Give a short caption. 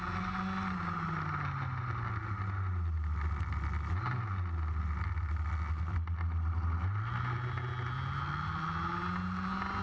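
HPI Baja 5B 1/5-scale RC buggy's two-stroke petrol engine revving up and down as it drives, heard close from its on-board camera mast.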